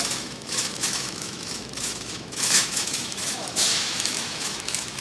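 Loaded shopping cart rolling across a hard store floor, its wheels and wire basket rattling with a continuous clatter.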